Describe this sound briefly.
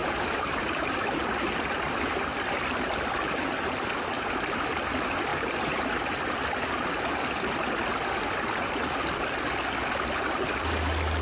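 A small, partly frozen woodland stream flowing steadily over stones between shelves of ice, a continuous rushing and babbling of meltwater.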